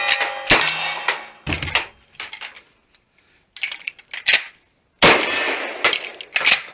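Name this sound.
gunshots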